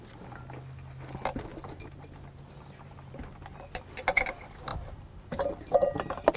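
Screwdriver prying the dust seal out of a Suzuki GSX-R750 rear wheel hub: metal scraping and small clicks against the seal and hub. A run of louder clicks and scrapes comes about halfway through, as the seal levers free.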